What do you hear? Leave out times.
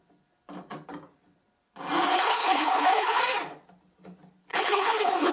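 Flat file drawn lengthwise along the tops of a hand saw's teeth held in a saw vise, jointing the teeth level.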